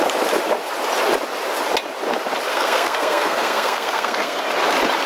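Strong wind rushing over the microphone and buffeting it in a steady, loud rush.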